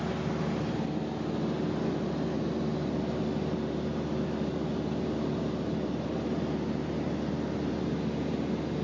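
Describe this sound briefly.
Cessna 172's piston engine and propeller droning steadily in cruise flight, with the rush of air over the airframe, heard from inside the cabin.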